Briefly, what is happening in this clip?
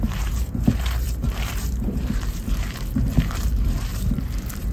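A hand kneading and squeezing minced beef mixed with flour and chopped vegetables in a glass bowl.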